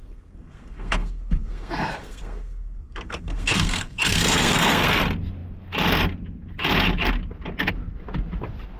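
Hand-tool work among the hydraulic hoses and fittings of a Cat 320C excavator: scattered clicks, knocks and rustles, with a loud rushing burst a little over a second long about halfway through.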